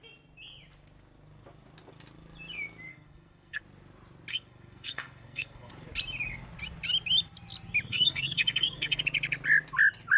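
White-rumped shama (murai batu) singing. After a quiet couple of seconds come scattered sharp notes and clicks, building about six and a half seconds in into a fast run of high chattering notes, then a string of repeated short whistled notes near the end.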